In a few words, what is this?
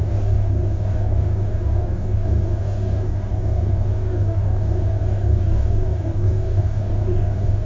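potter's wheel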